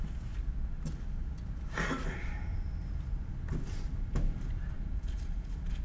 Berlin Bürknerstr., backyard window - the end of a tree
Berlin, Bürknerstr.9, my backyard. Workers cutting down a tree. Final cut. It was no a good-looking one, but has been part of my daily view, a place for birds etc., listened many autumns to its falling leaves. Gone, causes me sort of pain. Start of a renovation process. This ol' messy backyard goes antiseptic...
(Sony PCM D50, Primo EM172)